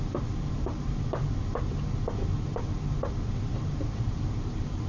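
Seven light wooden knocks, about two a second, as a small carved wooden figure is tapped step by step up the mountain piece of a wooden storytelling set.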